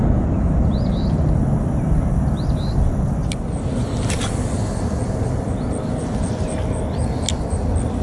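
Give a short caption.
Outdoor ambience dominated by a steady low rumble.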